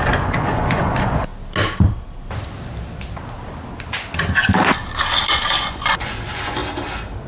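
Aluminium jig parts being handled and clamped on a workbench, metal clicking and knocking against metal: a sharp knock about one and a half seconds in and a cluster of clicks around five seconds.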